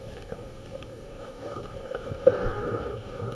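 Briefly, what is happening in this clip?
Muffled underwater sound picked up by a camera held just below the surface: water swishing and gurgling in irregular swells, with a few sharp clicks.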